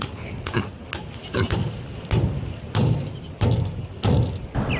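Hammer striking a plastic tent stake, driving it into soft turf: about eight sharp blows, one roughly every half second or so.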